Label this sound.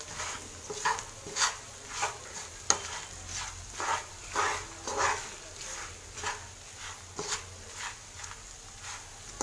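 stirring spatula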